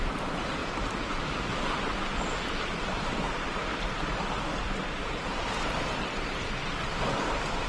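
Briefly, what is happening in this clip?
Steady rushing of a swollen, flooded river.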